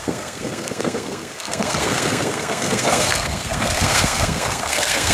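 Water splashing and lapping as a person wades through shallow water beside a Bavarian mountain hound puppy paddling, getting louder about one and a half seconds in, with wind rumbling on the microphone.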